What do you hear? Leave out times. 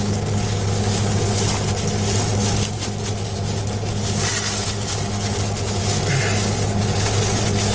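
Clear plastic glove crinkling and rustling as a hand presses and smooths fiberglass cloth into place, over a steady low hum.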